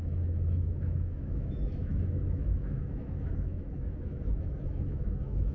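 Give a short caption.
Tokyo Monorail train, a rubber-tyred straddle-beam monorail, heard from inside the car while running at speed: a steady low rumble with a faint steady hum above it.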